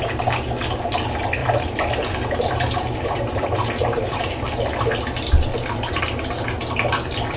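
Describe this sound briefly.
Water running and splashing in a bathtub, with many small splashes and drips throughout.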